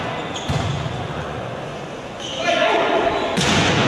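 A volleyball being struck during a rally in an echoing indoor gym: one hit about a second in, then a louder smack near the end. Players' voices shout during the last second and a half.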